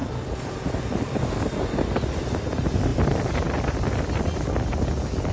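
Wind buffeting the microphone on a motorboat under way, over the steady rush of water churned up behind it.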